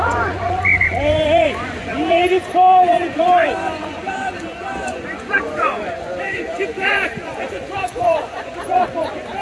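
Several voices shouting and calling out across a rugby pitch, overlapping and partly distant, with the loudest call about two and a half seconds in.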